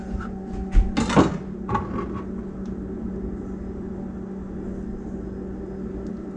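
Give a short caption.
Scattered knocks and clinks of a ceramic plate, a kitchen knife and a plastic cutting board as burritos are handled and cut.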